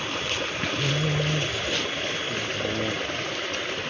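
Steady rushing of a stream of flowing water.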